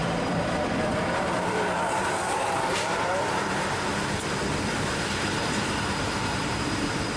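A large tour bus passing close: a loud, steady rush of diesel engine and tyre noise with a low engine hum.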